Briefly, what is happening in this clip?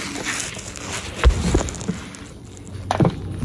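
Handling noise of the recording device being set on a small cushion stand and adjusted.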